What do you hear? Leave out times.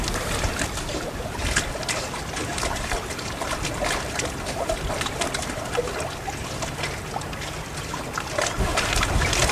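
Wind buffeting the microphone outdoors: an uneven noisy rush, strongest in the low end, with a few scattered sharp clicks.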